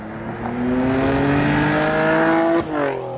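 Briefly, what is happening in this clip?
A car engine accelerating hard.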